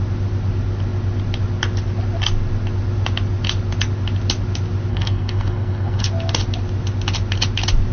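A metal spoon scraping and tapping inside a small plastic makeup pot as purple balm is dug out, making irregular sharp clicks and ticks, several a second, busiest in the second half.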